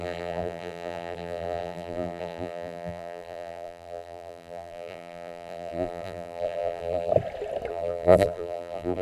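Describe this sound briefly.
Muffled sloshing and gurgling of water around a camera held in the sea while snorkeling.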